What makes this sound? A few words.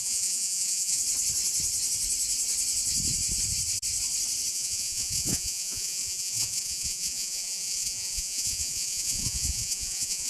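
cicada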